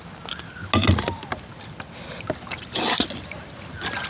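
Close-up handling and eating noises of raw sea urchin picked apart by hand: a sharp click about a second in, a short hissing noise around three seconds in, and small ticks in between.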